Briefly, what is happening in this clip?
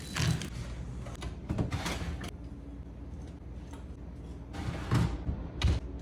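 A string of short kitchen handling knocks and scrapes: seasoning shaken over a metal sheet pan.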